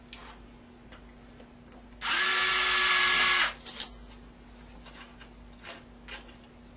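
Cordless surgical power drill running once for about a second and a half at a steady pitch, driving a fixation pin through the femoral cutting jig into a sawbone femur.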